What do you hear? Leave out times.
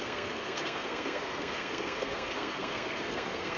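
River water flowing and rushing steadily.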